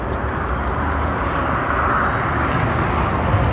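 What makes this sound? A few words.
vehicle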